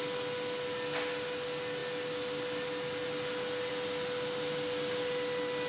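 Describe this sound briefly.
CNC sanding machine for wooden chair legs running, a continuous hum with the rasp of sanding heads on wood.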